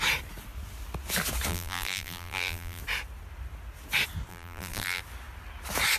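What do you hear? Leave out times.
A Schipperke panting as it plays in snow.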